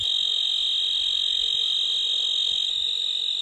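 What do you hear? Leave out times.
Steady, high-pitched chorus of crickets and other insects chirring in the sagebrush. Gusts of low rumble from wind on the microphone come and go.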